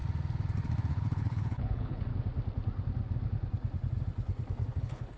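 Motorcycle engine running with a steady, rapid, even beat.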